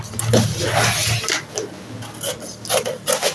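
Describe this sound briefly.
Scissors cutting through pattern paper: a long run of faint, irregular snips with the paper rustling.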